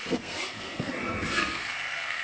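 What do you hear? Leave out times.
Radio-controlled monster truck's motor whining, the pitch rising and falling again and again as it speeds up and slows.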